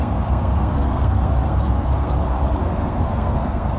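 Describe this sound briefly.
Insect chirping.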